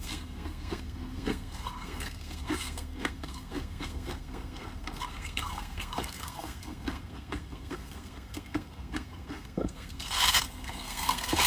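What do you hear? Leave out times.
Close-miked biting and chewing of soft, foamy freezer frost: a few loud crunching bites in clusters, with quieter rustling and chewing between.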